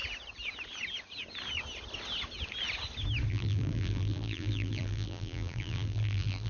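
A flock of hens calling, many short, high, falling calls overlapping in quick succession. About three seconds in, a low steady hum starts underneath.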